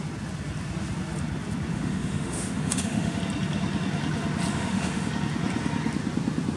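A motor engine running steadily, a low rumble that grows slightly louder, with a sharp click about three seconds in.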